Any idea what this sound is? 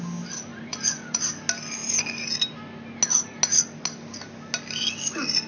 Sound effects > Objects / House appliances
Ceramic Plate and Spoon Scratching While Eating
A realistic sound of a metal spoon scratching gently against a ceramic plate while eating. Captures the subtle scraping and clinking noises typically heard during a meal. Ideal for use in cooking scenes, ASMR videos, restaurant ambience, or any food-related audio project.